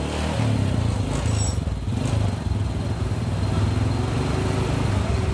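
Honda Supra Fit's small single-cylinder four-stroke engine idling steadily while its carburettor air screw and idle speed are being set.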